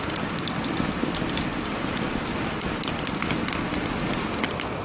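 Wood campfire burning, crackling steadily with irregular sharp pops from the logs, a few louder pops past halfway.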